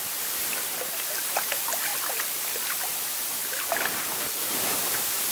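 Shallow trout creek running, a steady rushing hiss, with small water splashes and plinks around the wading angler, the sharpest about three and a half seconds in as his hand reaches into the water.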